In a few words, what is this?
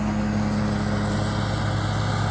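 lawn mower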